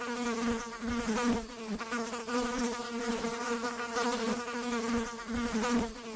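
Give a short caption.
Flies buzzing: a continuous low, rich hum of beating wings, wavering in loudness.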